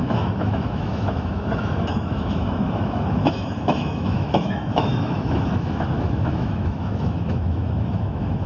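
Double-stack intermodal well cars rolling past close by: a steady rumble of steel wheels on rail, with scattered sharp clicks and knocks as the wheels pass.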